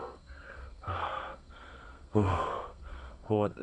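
A man breathing hard, with heavy gasping breaths between short breathy "oh" exclamations: he is out of breath from climbing a steep mountain trail.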